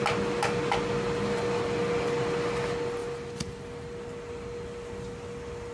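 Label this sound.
axe head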